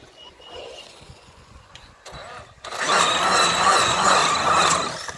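Electric RC monster truck driving hard round the inside of a plastic tunnel. About two and a half seconds in, its motor whines at high throttle for about two seconds while the tyres rumble against the plastic wall, then it drops away.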